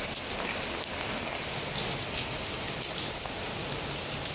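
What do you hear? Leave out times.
Steady rain falling on leafy plants, many separate drops ticking through a continuous patter.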